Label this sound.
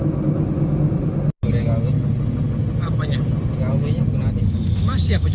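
car interior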